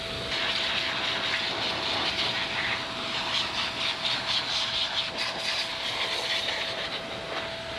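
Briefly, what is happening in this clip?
XPower handheld electric air duster blowing dust out of a computer case: a steady motor whine over a rush of air.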